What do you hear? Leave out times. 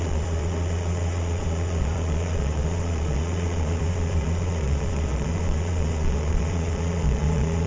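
Tow boat's engine running steadily under load while pulling water skiers, with wind and churning wake water.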